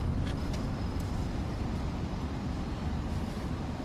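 Car on the move: a steady low rumble of engine and road noise, with a few faint clicks in the first second or so.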